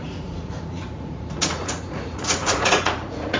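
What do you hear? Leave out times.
Plastic marble run pieces clattering in a plastic storage bin as a hand rummages through them.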